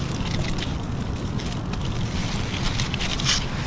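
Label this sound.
leaves rustling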